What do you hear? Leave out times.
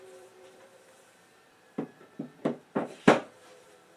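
Fluted cherry altar legs being fitted and locked into their wooden mounts by hand.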